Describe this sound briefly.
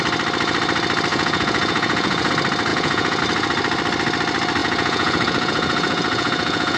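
Single-cylinder diesel engine of a Kubota RT-series two-wheel walking tractor running steadily under load as it pulls a trailer along the road, a loud, even chugging throughout.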